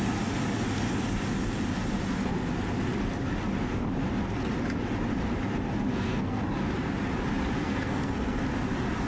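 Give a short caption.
Wind and road noise rushing over a bike-mounted action camera's microphone while riding at race speed in a pack of cyclists: a loud, steady low rumble.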